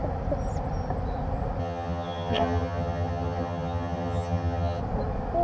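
A swarm of honey bees flying around an opened hive, making a steady buzzing hum, with a single bee droning close past near the end. About two and a half seconds in comes a single sharp click, the loudest sound.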